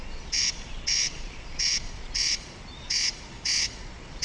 Soundscapes > Nature
corncrake and other night birds recorded with Zoom H1n